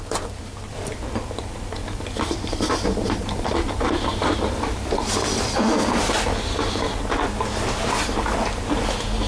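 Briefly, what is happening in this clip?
A person biting into and chewing a chocolate marshmallow teacake: the dark chocolate shell and biscuit base crack and crunch in irregular small clicks, with soft mouth noises between.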